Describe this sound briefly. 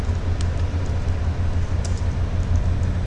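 Steady low hum of background noise, with a few faint computer keyboard clicks as a word is typed.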